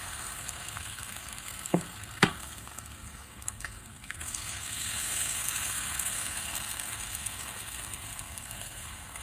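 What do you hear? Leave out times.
A few sharp taps.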